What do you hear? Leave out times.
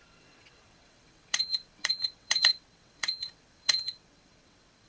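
An iMAX B6 balance charger's buzzer gives six short, high beeps as its front-panel buttons are pressed to start charging a lithium-ion cell.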